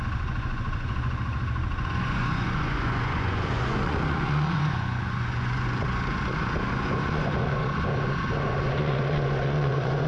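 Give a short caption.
Archive AM60 125cc single-cylinder motorcycle engine idling steadily.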